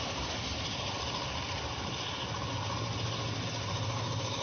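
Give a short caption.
A diesel locomotive horn.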